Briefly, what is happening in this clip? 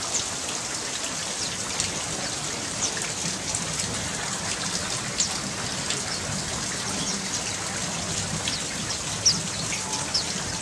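Steady rain falling, with many small, sharp drop impacts over an even hiss: a rain-sound recording played as 'therapy' to calm cage birds and prompt them to sing.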